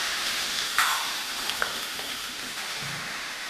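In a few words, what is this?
frying food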